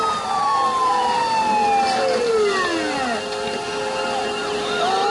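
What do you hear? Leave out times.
Emergency-vehicle sirens wailing in a film soundtrack played through a television.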